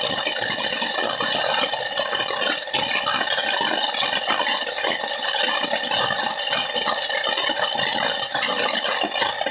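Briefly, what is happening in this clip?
Heavy rain falling: a loud, steady, dense patter full of sharp drop hits.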